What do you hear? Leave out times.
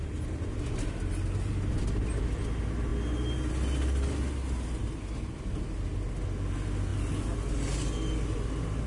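Mahindra Bolero pickup's diesel engine and road noise heard from inside the cab while driving, a steady low rumble.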